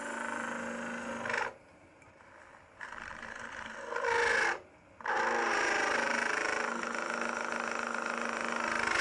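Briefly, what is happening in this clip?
Sorby ring tool cutting into spinning end-grain wood on a lathe while hollowing a bowl. Four cutting passes.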